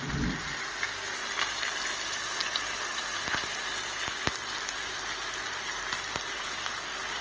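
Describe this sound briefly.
Bone-in beef steak frying in a hot stainless steel pan: a steady sizzle of fat and juices with frequent small crackles and spits.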